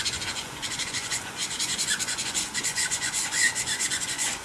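Alcohol marker nib rubbing over paper in quick, repeated short strokes as skin is coloured in, a faint scratchy sound.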